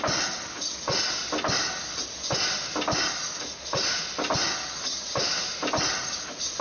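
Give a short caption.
Standing steam locomotive, the DR class 65.10 tank engine 65 1049, hissing steam around its front end.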